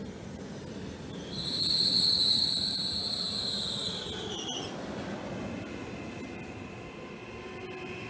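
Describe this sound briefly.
Trenitalia ETR621 'Rock' double-deck electric multiple unit running past along the platform, with a steady rumble of wheels on rail and a faint motor whine.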